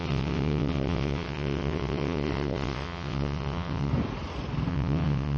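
Yamaha YZ450F dirt bike's four-stroke single-cylinder engine running at a steady low pitch. It gets a little quieter in the middle and louder again near the end.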